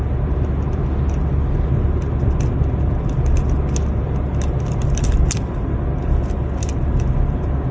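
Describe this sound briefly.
Road noise inside a moving car's cabin: a steady low rumble of engine and tyres, with a few brief thumps and light clicking rattles.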